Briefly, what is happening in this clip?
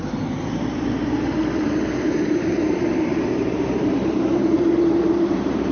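Backhoe loader's engine running, growing steadily louder, a steady hum under a rushing noise.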